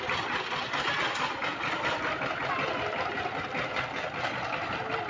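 Power tiller's single-cylinder diesel engine running steadily.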